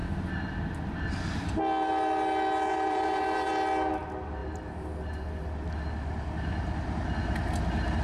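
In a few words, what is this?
freight train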